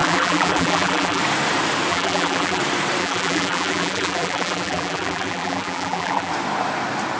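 Steady hiss of background noise with no distinct events, fading slightly toward the end.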